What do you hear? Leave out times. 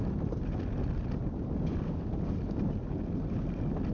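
Car driving fast along a gravel road: a steady low rumble of engine and tyres on loose gravel, largely covered by wind buffeting the microphone, with faint scattered ticks of stones.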